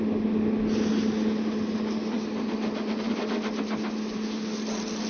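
Water from a hose spraying onto a camper's roof to rinse it, the hiss starting about a second in, over a steady low hum.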